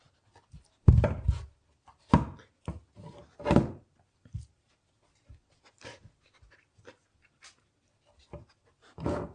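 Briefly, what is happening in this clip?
Samoyed panting and sniffing, with irregular short knocks and scuffs as it noses and paws at a plastic block figure on the carpet.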